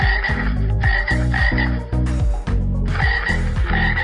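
Frog croaking: a run of short, repeated calls about two a second, with a brief pause near the middle.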